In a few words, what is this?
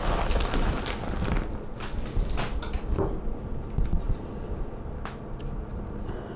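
packaging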